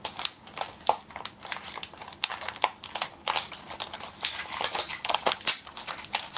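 Plastic wrapping of a Zuru Mini Brands toy capsule crinkling and crackling as it is handled and torn open: a dense, irregular run of rustles and small clicks.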